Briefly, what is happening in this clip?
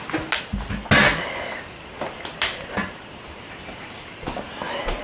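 Camera handling noise over a tile floor.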